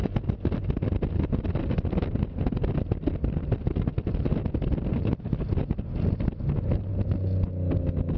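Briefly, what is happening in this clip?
A car's engine pulling under acceleration over a heavy rush of road noise.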